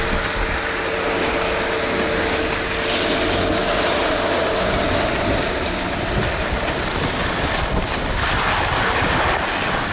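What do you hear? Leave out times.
Wind buffeting the camera microphone of a downhill skier, with the steady hiss and scrape of skis running over groomed snow.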